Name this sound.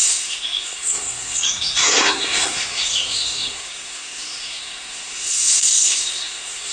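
sand scooping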